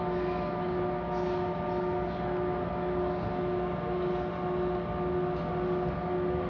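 CPTM electric commuter train running at a steady speed, heard from inside the carriage: a loud, even rumble of wheels on rail under a steady hum made of several constant tones.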